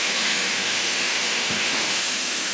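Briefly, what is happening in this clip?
Water running from a kitchen tap, a steady rushing hiss, to add water for parboiling rice.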